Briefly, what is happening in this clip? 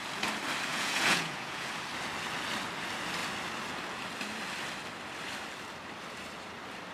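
Leafy cut branches rustling as they are handled, gathered and piled for fodder.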